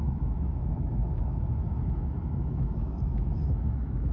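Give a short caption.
Steady low rumble of a car driving along a road, heard from inside the cabin: tyre, road and engine noise.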